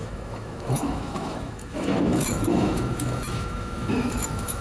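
Metal parts clinking and knocking as a main bearing cap with its bearing shell is handled and lifted off the crankshaft of a stripped diesel engine block: scattered sharp clicks with a bright ring, bunched about two seconds in and near the end.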